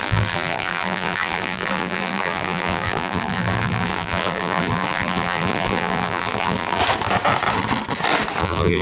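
White latex modelling balloons rubbing and squeaking against each other and the fingers as they are twisted and tucked into shape, with a few louder pitched squeaks near the end.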